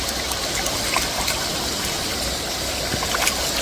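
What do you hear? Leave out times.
Steady rush of flowing river water.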